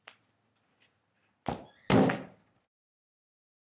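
A soccer ball kicked on a concrete yard: a sharp thud from the kick, then, about half a second later, a louder bang as the ball hits something hard, dying away over about half a second.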